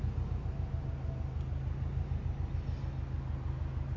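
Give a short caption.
A few light clicks.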